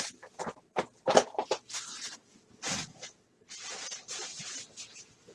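A cardboard trading-card hobby box being handled and opened by hand: a run of sharp clicks and taps with two longer stretches of scraping, rustling cardboard or wrapper.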